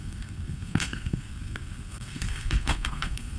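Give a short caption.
Small open wood fire of dry twigs crackling, with sharp, irregular pops.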